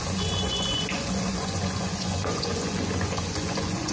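Banana-flower vadas (chana dal fritters) deep-frying in hot oil: a steady bubbling sizzle as they brown, with two light clicks of the steel skimmer about a second and two seconds in.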